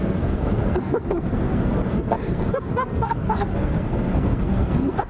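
Wind rushing over a motorcyclist's microphone, with a steady low engine hum beneath.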